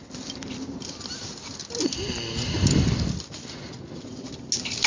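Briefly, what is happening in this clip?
Hand pruning shears snipping thorns and twigs from a citrus tree.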